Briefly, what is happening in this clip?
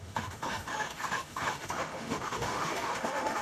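A metal spoon stirring and scraping vermicelli and sugar around a metal pan while the mixture sizzles.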